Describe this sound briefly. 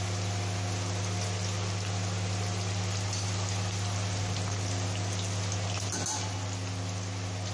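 Battered okra pakoras deep-frying in hot oil in a steel karahi, a steady sizzle with fine crackling, over a steady low hum.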